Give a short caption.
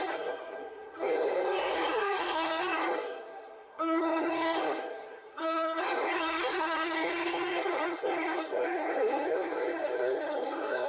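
Nathan K5LA five-chime train horn sounding its chord in several long blasts with short breaks.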